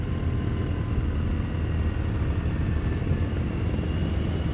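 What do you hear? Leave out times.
Riding sound from a touring motorcycle: steady wind rush over the bike mixed with the engine's drone, its pitch slowly rising and falling with the throttle.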